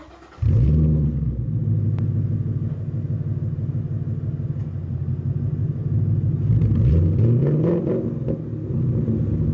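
2015 Mustang GT's 5.0-litre V8 starting through a Bassani exhaust. It fires about half a second in with a loud flare, settles into a steady idle, and gets one brief rev that rises and falls around six and a half to seven and a half seconds in before dropping back to idle.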